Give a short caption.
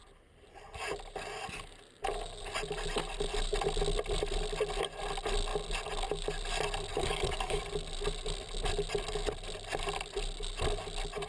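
Mountain bike ridden over rough limestone rock: the tyres scrape and crunch, and the bike and its handlebar-mounted camera rattle and knock with every bump.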